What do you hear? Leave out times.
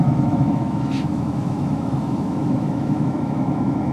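Steady low hum of a running Traeger Ironwood 650 pellet grill's fan.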